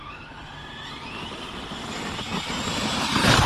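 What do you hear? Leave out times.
Traxxas Sledge RC monster truck's brushless electric motor whining, its pitch rising and falling as the throttle is worked, with tyres churning over dirt.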